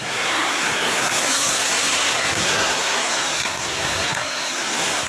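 Wind blowing on the microphone: a steady rushing noise that swells over the first second or two, with a few faint, sharp clicks scattered through it.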